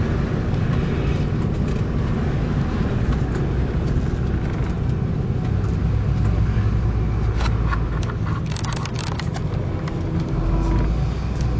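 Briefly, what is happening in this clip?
Open-top tour bus driving along a road: a steady low engine drone that shifts a few times as the bus changes speed, with a few short knocks along the way.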